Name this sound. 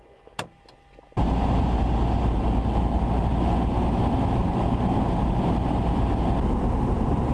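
airplane engine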